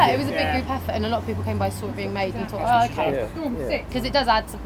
Efford Walk Two: More on Crazy Glue group mural - More on Crazy Glue group mural